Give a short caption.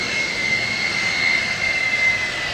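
F-4EJ Kai Phantom II jet engines at taxi power: a steady high-pitched turbine whine over a broad rushing roar.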